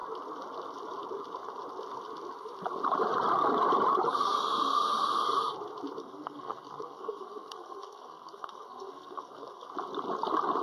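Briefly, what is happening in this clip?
Scuba diver's exhaled breath bubbling out of the regulator, recorded underwater.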